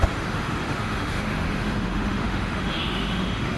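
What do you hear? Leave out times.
Steady rumble of city road traffic passing around a square.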